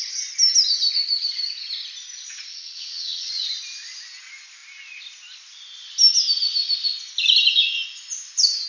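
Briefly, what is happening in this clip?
Garden birdsong: several small birds chirping and singing in short, high phrases, coming and going in waves, with almost no low sound beneath them.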